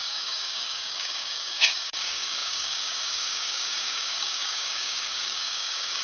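Butter and chopped shallot sizzling in a hot frying pan, a steady hiss as the butter melts and foams, with a short clack about one and a half seconds in as a spatula stirs.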